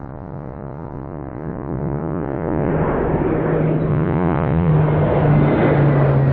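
Low-flying military jet approaching. Its rushing engine noise builds steadily louder from about a third of the way in, with a low steady hum underneath.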